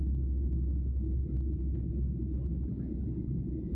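Steady low rumble of jet engines and airflow heard inside an airliner's cabin during the climb after takeoff.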